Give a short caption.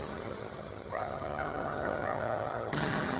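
Players' voices calling out on an indoor basketball court, with a basketball bouncing on the hardwood floor a few times.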